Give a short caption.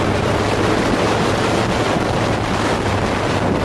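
Kawasaki Z1000's inline-four engine running at road speed, its note rising and falling with the throttle, under heavy wind noise on the microphone.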